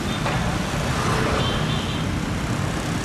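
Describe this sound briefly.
Street traffic with motorcycles and taxis passing, a steady engine rumble throughout.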